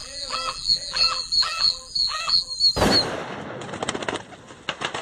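Dove-like cooing calls, repeated about twice a second, that stop about two and a half seconds in with a sudden loud burst of noise, followed by a rustling flutter of wings as the birds fly off.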